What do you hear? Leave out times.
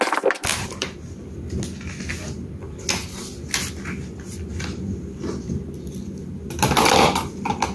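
Paper rustling and flicking as banknotes and booklets are handled and counted by hand on a wooden table: scattered light clicks and rustles over a steady low hum.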